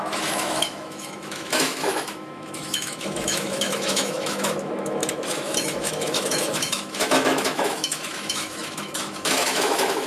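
Metal coins clinking and sliding on the shelves of a coin pusher arcade machine, with several louder bursts of clattering as coins are shoved and tumble together.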